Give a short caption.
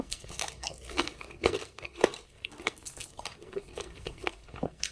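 Tanghulu being bitten and chewed: the hard, glassy sugar coating on the fruit cracks and crunches in quick, irregular snaps, which go on almost without pause.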